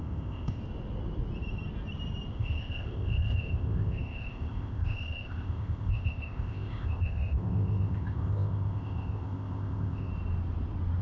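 Traffic with a motor vehicle's engine running, under a run of short, high-pitched tones repeating about once or twice a second.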